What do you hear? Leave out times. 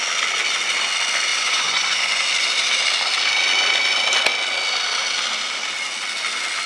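Battery-powered Fisher-Price Take-n-Play Diesel toy locomotive running on plastic track: a steady whine from its small motor and gears.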